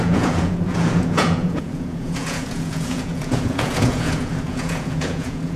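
Machinery running with a steady low hum, with irregular knocks and rustling over it.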